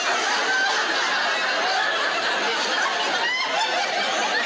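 Sitcom studio audience laughing, many voices at once in a long, steady laugh.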